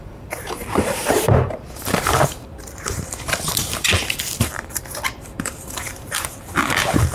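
White plastic wrapping crinkling and rustling as it is pulled off a monitor stand. A sharp knock about one and a half seconds in.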